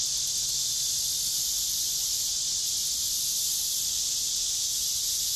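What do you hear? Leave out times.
A dense chorus of insects buzzing in a steady, high-pitched drone, with a faint, even pulsing in its highest notes.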